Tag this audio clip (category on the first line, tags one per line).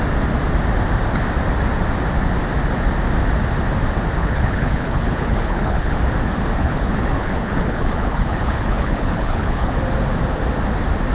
Soundscapes > Nature
soundscape
artistic-intervention
nature
phenological-recording
raspberry-pi
sound-installation
natural-soundscape
field-recording
weather-data
alice-holt-forest
modified-soundscape
data-to-sound
Dendrophone